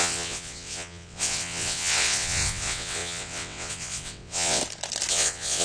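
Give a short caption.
Clear plastic packaging crinkling and rustling as it is handled, with many small crackles.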